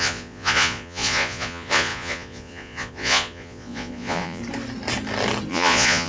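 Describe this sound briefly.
Scattered light clicks and taps of a card cutout and small kit pieces being handled and set down on a tabletop.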